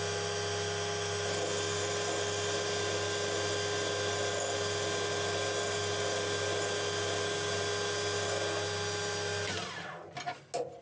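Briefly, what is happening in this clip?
Small metal lathe running with a steady motor whine, spinning a threaded rod in its three-jaw chuck.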